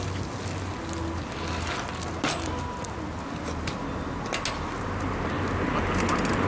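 Flatland BMX bike being ridden on asphalt, giving a few clicks: one sharp click about two and a half seconds in and two softer ones about two seconds later, over a low outdoor background whose noise builds toward the end.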